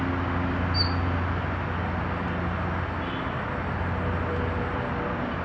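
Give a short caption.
Steady outdoor background rumble.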